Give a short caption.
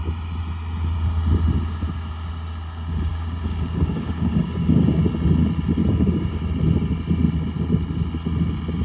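John Deere 4955 tractor's six-cylinder diesel working under load while pulling a seed drill.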